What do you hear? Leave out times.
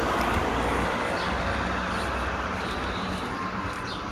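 A motor vehicle passing by.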